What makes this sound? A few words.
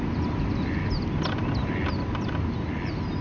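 birds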